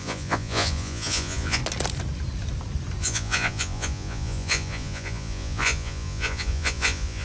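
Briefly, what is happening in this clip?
Folding camp furniture being assembled by hand: irregular light clicks and rattles of pole sections and fittings snapping into place.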